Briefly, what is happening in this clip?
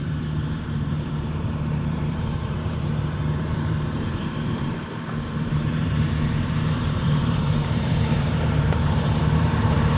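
Narrow-gauge Bord na Móna diesel locomotive approaching with a train of peat wagons, its engine a steady low hum that grows steadily louder.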